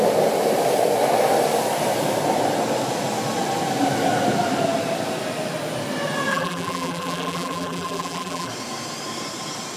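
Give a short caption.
A BART subway train arriving through the tunnel into an underground station. It builds to a loud rumble.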